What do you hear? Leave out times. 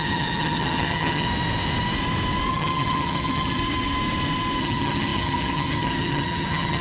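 GePRC CineLog35 FPV cinewhoop's motors and ducted propellers whining steadily in flight, heard close from the onboard camera.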